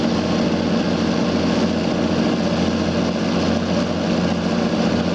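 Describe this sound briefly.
Heavy diesel engines of a Caterpillar crawler bulldozer and a tracked excavator running steadily under load while the dozer is stuck in mud.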